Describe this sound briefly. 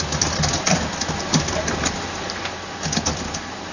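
A great tit scrabbling and pecking among sunflower seeds in a wooden feeder.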